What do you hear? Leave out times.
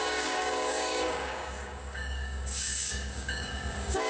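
Lead EMD SD70ACe diesel locomotive of a coal train blowing its air horn in four blasts, long, long, short, long: the grade-crossing signal. A steady low rumble from the locomotives' diesel engines runs under the horn as the train passes.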